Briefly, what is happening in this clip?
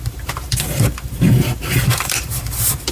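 Origami paper being folded and creased by hand, close up.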